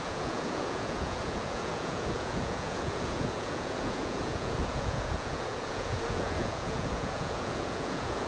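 Whitewater rapids on a river rushing steadily, a constant roar of churning, foaming water.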